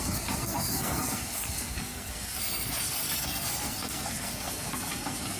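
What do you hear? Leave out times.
Kobelco hydraulic crawler excavator's diesel engine running steadily as the boom and arm are worked.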